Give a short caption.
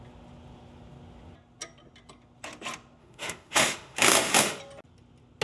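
Milwaukee cordless impact wrench hammering a rear brake caliper bolt tight: a few short bursts.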